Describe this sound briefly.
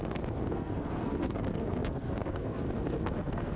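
Steady wind rushing over the microphone, mixed with the road noise of a car travelling at freeway speed.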